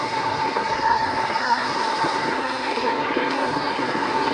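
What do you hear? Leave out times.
Electric bike motor whining under way on a dirt trail.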